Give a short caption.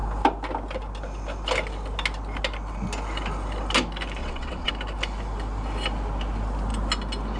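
Metal U-bolts being fitted over an MGB's rear axle and leaf spring by hand: irregular clinks, taps and knocks of steel on steel.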